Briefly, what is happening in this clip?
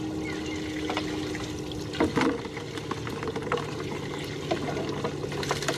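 Water trickling and sloshing around a small fishing boat's hull, with a few knocks and clatters of gear being handled on deck.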